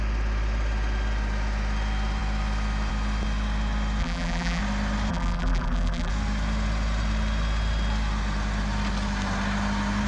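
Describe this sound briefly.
Tractor engine running steadily.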